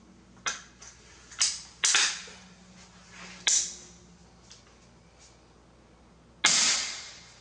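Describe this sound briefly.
A magazine-fed repeating pistol crossbow is fired again and again at close range.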